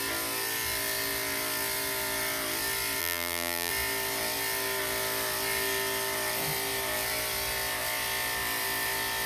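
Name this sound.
dog clippers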